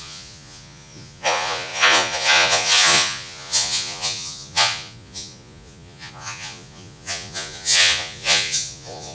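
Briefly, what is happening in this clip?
Steel saw chain being handled and fitted around a chainsaw guide bar: the links clink and rattle in short, irregular runs.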